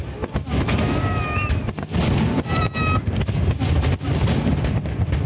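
Aerial fireworks display: shells bursting with many sharp bangs in quick succession over a continuous low rumble.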